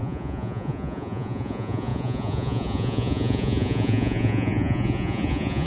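A group of motorcycles' engines running steadily as the bikes ride past on a gravel road, growing louder as they approach and easing slightly near the end.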